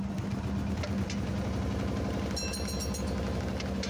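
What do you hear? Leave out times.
Fishing boat's engine running steadily at low speed.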